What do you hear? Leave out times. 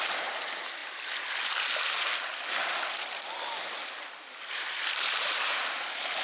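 Sea surf washing over a pebble beach.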